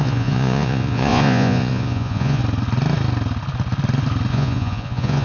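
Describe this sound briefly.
1974 CCM 580's big single-cylinder four-stroke engine, built on a BSA B50, running on a stand with a steady pulsing beat, its revs briefly flared a few times.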